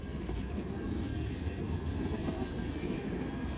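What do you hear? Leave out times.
Freight train cars rolling past close by: a steady heavy rumble of wheels on rail with a repeating clickety-clack of the wheels over rail joints, and a thin steady high tone running over it.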